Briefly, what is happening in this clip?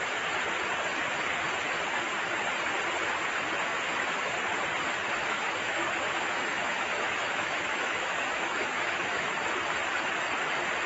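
Steady, even rushing hiss of outdoor background noise.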